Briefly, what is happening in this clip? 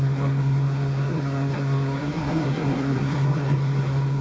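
Boat engine running steadily: a constant low hum with a few fainter steady tones above it.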